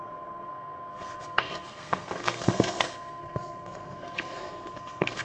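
Paper rustling and light clicks from a paperback picture book being handled and its page turned, in two bursts: about half a second in and again in the second half. A steady faint high tone sits underneath.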